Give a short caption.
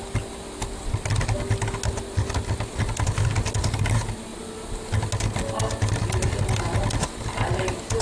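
Typing on a computer keyboard: runs of quick key clicks broken by several short pauses.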